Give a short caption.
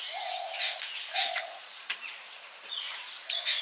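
Birds chirping and calling, with short falling high chirps and a lower call repeated in short notes in twos and threes, over frequent sharp clicks and smacks of eating by hand from steel plates close to the microphone.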